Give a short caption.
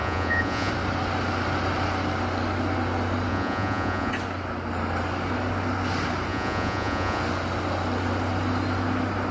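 Diesel engine of a rail track-maintenance machine running steadily, a constant low hum.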